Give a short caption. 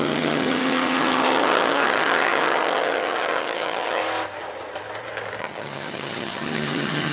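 NASCAR stock cars' V8 engines at high revs, one car after another passing and pulling away, the engine note rising as they accelerate and falling as they go by.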